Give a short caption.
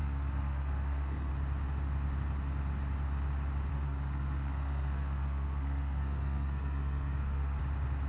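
Case IH CVX 150 tractor's diesel engine running at a steady speed.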